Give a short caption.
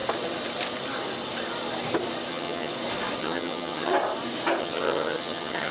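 Electric mixer running steadily, with a constant motor hum and the churn of the scraper arm through a thick fudge mixture in a steel bowl.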